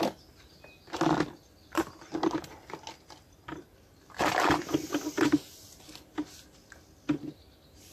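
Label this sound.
handling noise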